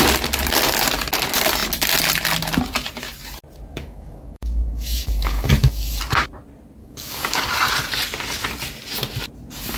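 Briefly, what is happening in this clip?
Cellophane bags around a plastic model kit's runners being handled and torn open, with a dense crinkling and tearing.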